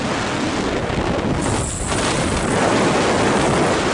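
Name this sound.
wind noise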